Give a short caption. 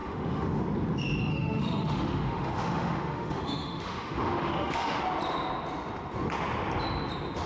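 Badminton rally.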